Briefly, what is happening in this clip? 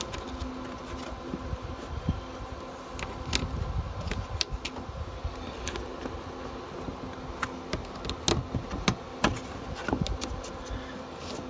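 A small electric motor humming steadily, with scattered light clicks and taps.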